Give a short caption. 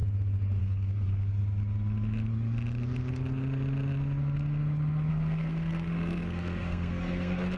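Sport motorcycle engine heard onboard at track speed, its revs rising and falling slowly as the bike accelerates and slows through the corners, over a steady rush of wind on the microphone.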